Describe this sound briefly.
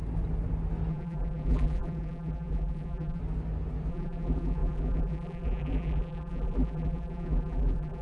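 Steady engine drone and tyre and road rumble inside the cab of a 1-ton truck cruising at expressway speed. A faint short double beep recurs several times.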